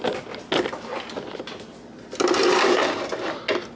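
Plastic and metal kitchen utensils knocked about in a wooden drawer as a hand rummages through them: scattered clicks and knocks, with a louder rattling scrape of under a second about two and a half seconds in.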